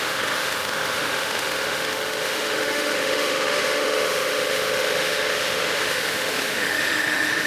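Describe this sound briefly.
Sunnen HBS-1300 resurfacing machine running steadily, its rotating cutter taking material off the deck face of a weld-repaired Volvo 240 aluminum cylinder head as the table feeds the head under it. It is a continuous machining noise with several steady whining tones that shift a little as the cut goes on.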